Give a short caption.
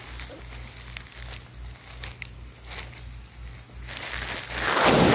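Rustling noise: faint small clicks and rustles.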